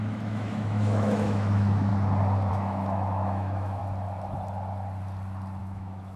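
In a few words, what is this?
engine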